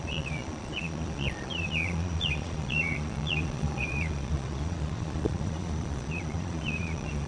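A bird repeating short, down-bending chirps, about two a second, then pausing and giving a few more near the end, over a low steady background rumble.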